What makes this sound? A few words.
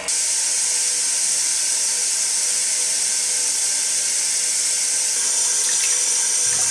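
water tap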